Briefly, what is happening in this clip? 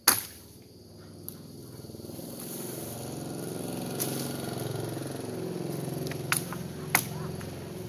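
Machete blows striking bamboo and brush.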